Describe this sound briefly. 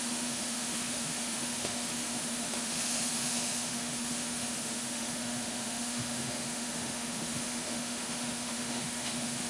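Thin-sliced beef and mushrooms sizzling steadily on a hot tabletop grill plate, over a steady low hum.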